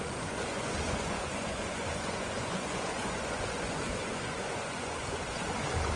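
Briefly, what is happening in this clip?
Steady rush of running creek water, with a few brief low thumps.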